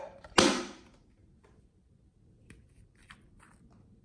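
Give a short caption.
Hands handling a plastic slime container and a small glass dropper bottle.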